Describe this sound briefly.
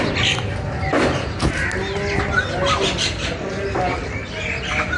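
Rufous treepie calling: several short calls in loose bouts, one after another early on and again later.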